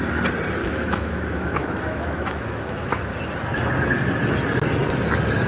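A low steady rumble, a little stronger near the end, with light ticks roughly every half second or so, fitting footsteps on concrete as someone walks with the phone.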